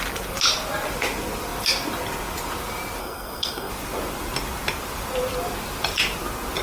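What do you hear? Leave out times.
A scattered series of short, sharp clicks and taps, about eight in all at uneven intervals, as peeled boiled eggs are picked from a glass bowl and set onto a ceramic plate of rice and stew.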